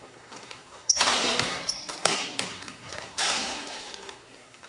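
Basketballs thudding on the gym floor, about four loud bounces spaced roughly a second apart, each ringing out in the big hall's echo.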